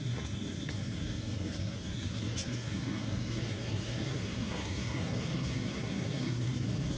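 Steady low engine hum of a vehicle running in the background, with a couple of faint clicks about a half and two and a half seconds in.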